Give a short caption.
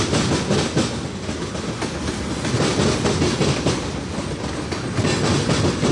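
Freight cars rolling past slowly, their steel wheels clattering over rail joints with a low rumble underneath.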